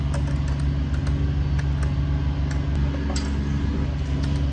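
A steady low mechanical hum, with a few light metallic clicks as a wrench and a small nut are worked off the alternator's terminal studs.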